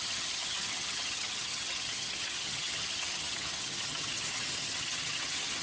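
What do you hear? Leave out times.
Shaved ribeye sizzling on a hot, oiled flat-top griddle as handfuls of strips are laid down one after another. It is a steady hiss that grows slowly louder as more meat goes on.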